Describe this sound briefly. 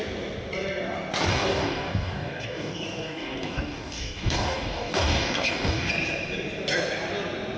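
Badminton doubles rally.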